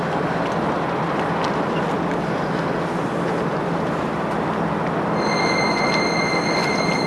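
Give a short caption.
Steady rushing background noise with a low hum under it.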